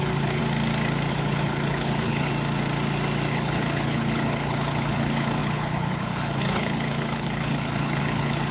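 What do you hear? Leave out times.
Small gasoline engine of a Range Road RR5026 portable bandsaw sawmill running steadily while the band blade saws through a log.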